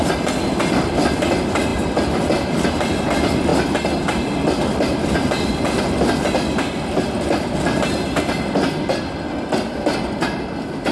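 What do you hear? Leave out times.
Freight train of open gondola wagons rolling past, its wheels clattering over the track with a steady run of clicks and knocks.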